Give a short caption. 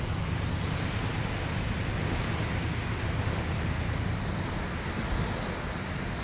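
Heavy rain hissing steadily on a vehicle, heard from inside.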